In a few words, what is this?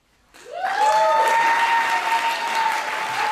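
audience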